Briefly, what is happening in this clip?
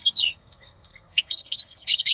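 A reed warbler–type songbird singing.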